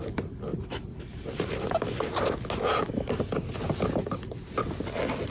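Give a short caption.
Clear plastic pockets of an expanding file folder rustling and crinkling as folded cotton fabric is slid into and between them, with scattered small clicks and taps throughout.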